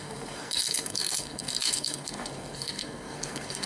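Hands handling a carded bracelet and its packaging: a run of short, sharp rustles about a second in, the loudest near two seconds, then a few fainter ones.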